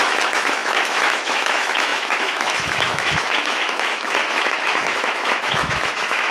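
A small group of people clapping their hands in steady applause.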